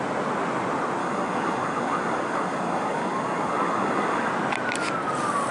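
Distant emergency-vehicle siren wailing, rising in pitch and then slowly falling, over a steady city hiss. A sharp click comes about four and a half seconds in.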